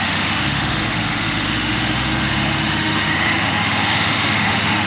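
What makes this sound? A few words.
tractor engine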